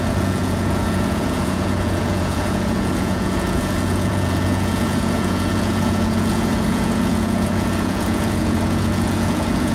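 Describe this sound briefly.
Dazzini TCI260VH quarry chain saw machine running steadily while its chain arm feeds into the rock.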